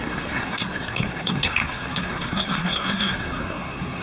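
Knife and fork scraping and clinking on plates as meat is cut, with a quick run of sharp clicks about half a second in.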